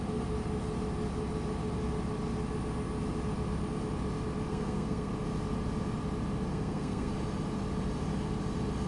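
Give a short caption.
MAN NG 313 articulated city bus running steadily while under way: a constant low drone with a steady tone above it and no gear changes.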